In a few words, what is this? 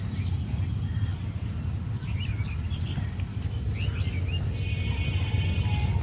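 train horn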